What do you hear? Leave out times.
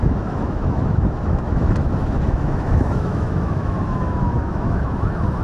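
Motorcade escort siren wailing in slow rising and falling glides a few times, half-buried under a loud steady wash of wind and road-traffic noise.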